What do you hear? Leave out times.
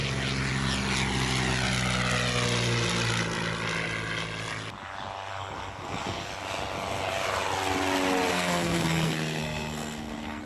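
Propeller-driven light airplanes going by under engine power, one pass after another, the engine pitch dropping as an airplane passes. The sound changes abruptly several times as it jumps from one pass to the next.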